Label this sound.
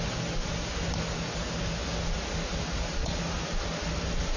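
computer mouse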